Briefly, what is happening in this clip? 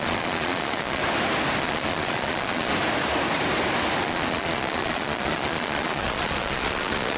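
Fast mountain river rushing through a narrow rock gorge: a steady rush of water.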